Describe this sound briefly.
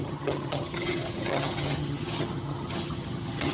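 Scraping and rustling from a small scraper working wet expanding foam along the hull.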